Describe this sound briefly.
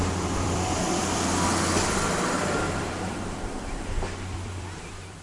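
Diesel multiple unit pulling out of the station.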